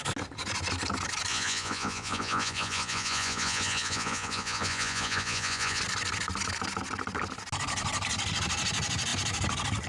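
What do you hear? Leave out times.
A sponge and hands scrubbing a wet rifle body in a basin of water: a steady scratchy rubbing that stops briefly a few times.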